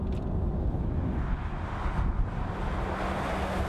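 Cabin noise inside a moving 2017 Ford F-150 Raptor: a steady low rumble from its 3.5-litre twin-turbo V6 and tyres on the road.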